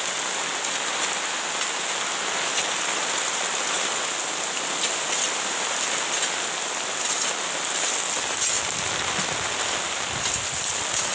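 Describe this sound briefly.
Heavy rain drumming on a plastic tarp, with runoff pouring off its edge onto the ground, a steady hiss with scattered drop ticks.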